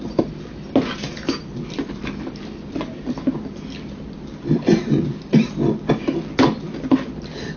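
A pet dog making short, irregular noises every second or two; she is getting mad.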